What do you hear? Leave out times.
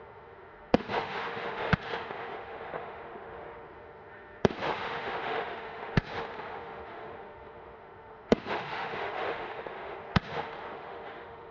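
Pyro Planet White Knight 10-shot 500-gram consumer fireworks cake firing its shots in sequence.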